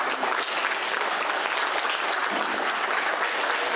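An audience applauding, dense and steady.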